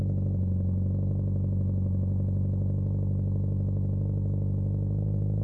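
Spec-D cat-back exhaust with its silencers removed, on a first-generation Scion FR-S / Subaru BRZ / Toyota 86 with a 2.0-litre flat-four boxer engine. The engine runs steadily at constant revs, giving one even, low-pitched exhaust note.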